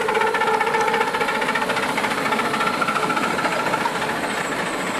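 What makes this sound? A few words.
miniature steam train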